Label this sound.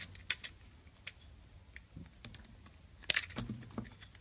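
soap cutting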